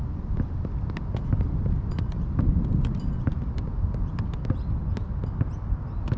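Quad roller skates rolling and rocking on an outdoor court surface, with many sharp irregular clicks and knocks from the wheels and toe stops. A low wind rumble sits on the microphone throughout.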